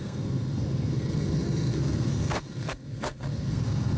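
Steady low rumble of slow, congested road traffic with engines running. Three sharp clicks come in the second half.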